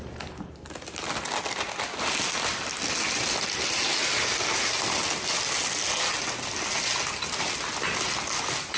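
Plastic snack packet crinkling and crackling as it is handled, starting about half a second in and loudest around the middle.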